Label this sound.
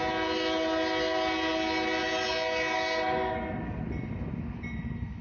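train horn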